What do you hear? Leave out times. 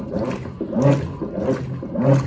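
Electrolux Turbo AquaJet LTA15 direct-drive washing machine agitating a full load of sheets and towels in water.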